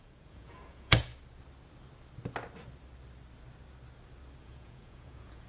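A single sharp click about half a second in, then a softer knock a second or so later: the output transformer of a vintage tube portable radio being handled and worked free of its chassis as its mounting rivet is removed.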